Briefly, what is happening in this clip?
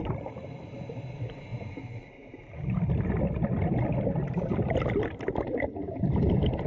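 Scuba diver breathing through a regulator underwater.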